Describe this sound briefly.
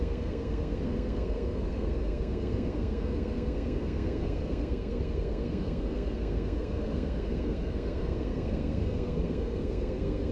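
Steady cockpit noise of a Boeing 737-800 in descent on approach: an even, unbroken rush of airflow and engine sound, deepest and strongest in the low end.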